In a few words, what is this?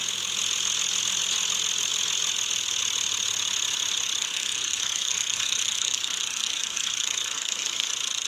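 tractor engine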